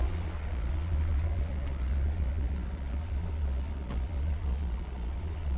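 Low, steady rumble that swells and eases about once a second.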